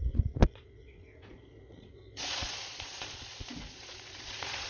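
A couple of sharp knocks, then chopped onions hitting hot oil in a metal kadai: a sudden loud sizzle about two and a half seconds in that keeps going steadily as they start to fry.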